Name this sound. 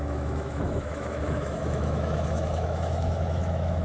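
diesel train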